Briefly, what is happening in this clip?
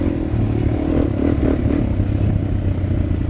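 Suzuki DR 400 dual-sport motorcycle's single-cylinder four-stroke engine running under way, its pitch rising and falling several times with throttle and gear changes.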